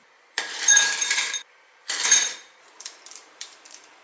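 Ice cubes dropped into a glass tumbler in two lots, clattering and clinking with a ringing glassy tone, the first lasting about a second and the second shorter; a few light clicks follow.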